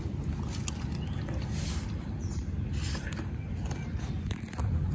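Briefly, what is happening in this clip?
Dog lapping water from a plastic bowl.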